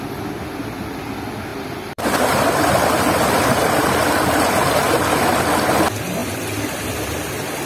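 Shallow stream rushing over rocks: a steady water rush that jumps abruptly louder about two seconds in and drops back just after six seconds to a quieter steady rush.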